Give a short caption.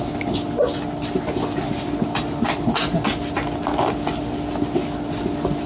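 Catahoula Leopard puppies playing on an adult dog.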